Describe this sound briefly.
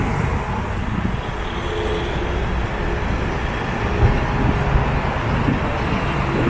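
Street ambience with road traffic: a steady rumble of vehicles on the road.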